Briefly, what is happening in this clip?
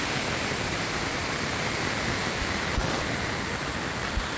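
Space audio presented as the sound of Saturn's rings (spacecraft radio data turned into sound): a steady rushing hiss like static.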